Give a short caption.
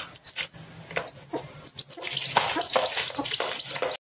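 Newly hatched chicks peeping rapidly and continuously with an Aseel hen clucking among them.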